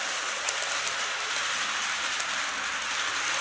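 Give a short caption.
N-gauge model trains of the JR 205 series and 189 series running past on sectional track: a steady fine rattle and clicking of the small wheels over the rails and joints.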